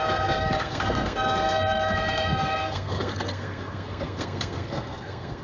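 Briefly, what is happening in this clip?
Miniature park train passing, its wheels clicking over the rail joints in a steady run.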